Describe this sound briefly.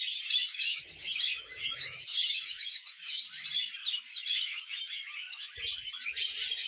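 Budgerigars chattering and warbling without a break, a dense run of fast chirps and twitters.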